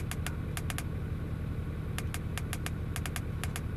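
Quick runs of sharp clicks from the buttons of a handheld diagnostic scan tool being pressed to scroll through a menu, over the steady low hum of a Land Rover Discovery 3's engine idling.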